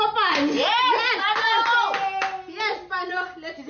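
Excited voices whooping and exclaiming with pitch sliding up and down, over a few scattered hand claps.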